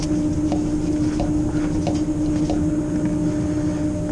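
Slow, evenly spaced drips of water falling into a plastic bucket from a plugged drain on a chilled water line, about three ticks every two seconds. Under them runs a steady hum.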